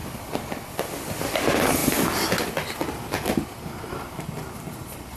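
Beagle puppies playing on carpet: faint rustling and scuffling with scattered light clicks and taps, busiest about one and a half to two and a half seconds in and quieter near the end.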